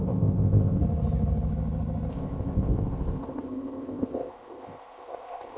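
Aston Martin DB11 engine idling, a steady low note heard close to the rear exhaust outlets. About three seconds in it drops away sharply, leaving a faint hum.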